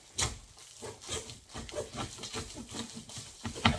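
A blunt pocket knife sawing and scraping through packing tape and plastic wrap on a cardboard box: irregular scratching and crinkling, with a sharp click about half a second in and a louder run of quick scrapes near the end.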